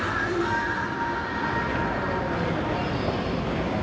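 Steady city street noise: a continuous low rumble of passing trains or traffic with a few thin tones that fade out about one and a half seconds in, and voices mixed in.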